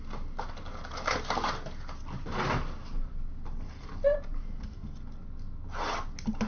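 Trading cards and paper-and-foil pack wrappers being handled: bursts of rustling and crinkling, with a few sharp clicks as cards are set down on a glass counter.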